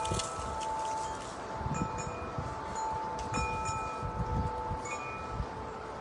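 Wind chime ringing: several metal tones start at intervals and ring on, one lower tone holding for several seconds, over soft low rumbling.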